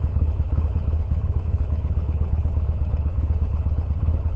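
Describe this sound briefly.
Cruiser motorcycle engine idling steadily while stopped, a low, even pulsing beat with no revving.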